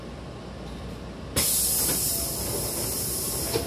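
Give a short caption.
Hankyu Kyoto Line train's air-operated sliding passenger doors closing.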